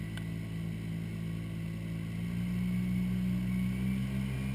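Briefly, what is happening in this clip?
Airboat engine and air propeller running at speed, a loud steady drone whose pitch steps down and back up several times as the throttle changes.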